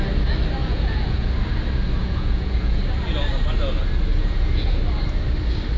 復興里, Magong City - Night in the park
Night in the park